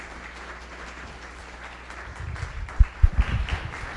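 Audience applauding, many hands clapping steadily, with a few low thumps about three seconds in.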